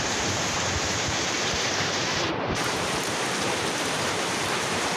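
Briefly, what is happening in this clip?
Steady rain falling on wet gravel, with a handful of short, sharper taps scattered through it.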